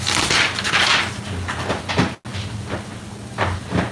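Brief rustling and light clicking of handling noises over a steady low electrical hum, busiest in the first second and a half, with the sound cutting out for an instant about halfway through.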